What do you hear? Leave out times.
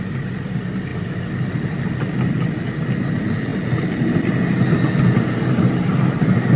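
OO gauge model steam locomotive and its luggage vans running along the track.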